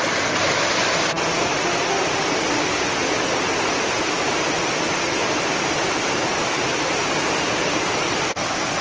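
Steady rushing of a small waterfall cascading down a rocky forest creek, dipping for an instant twice.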